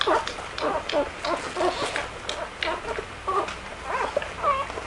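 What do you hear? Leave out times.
Five-day-old English setter puppies squeaking and whimpering while they nurse: many short, high squeaks overlapping one another, some rising and some falling in pitch, with soft clicks among them.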